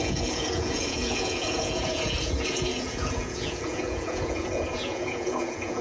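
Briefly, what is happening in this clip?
Diesel fuel pouring from a plastic five-gallon jug into a Ford 1210 compact tractor's fuel tank.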